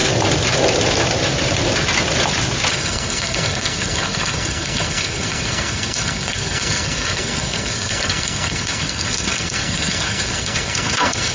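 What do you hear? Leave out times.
Brush fire burning in the rain: a steady hiss of rain and fire with the wood crackling, broken by several sharp pops.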